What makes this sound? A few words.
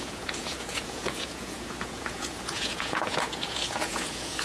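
plastic sleeve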